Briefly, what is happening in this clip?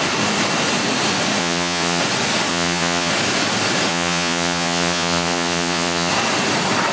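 Ginger washing-and-slicing production line running: a steady rushing of water sprays and machinery.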